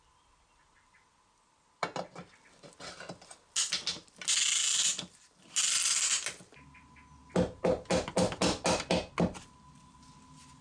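Piston and band-type ring compressor being worked onto a small Briggs & Stratton engine's aluminium cylinder. Metal clicks and scrapes come first, then a loud hissing rasp twice, about a second each, then a quick run of about ten taps as the piston is driven down through the compressor into the bore.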